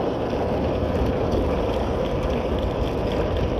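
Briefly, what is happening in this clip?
Motorcycle riding at a steady pace: its engine runs evenly, mixed with wind rushing over the microphone.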